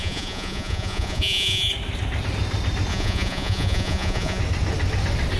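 A vehicle engine running with a steady low rumble, and a short horn toot lasting about half a second near the start.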